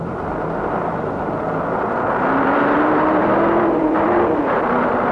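A bus engine running and revving, growing louder over the first two seconds, its pitch climbing slowly and then dropping back about four and a half seconds in.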